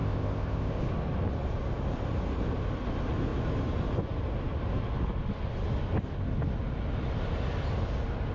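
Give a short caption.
Wind buffeting the microphone on a moving motorcycle, with the motorcycle's engine running steadily underneath.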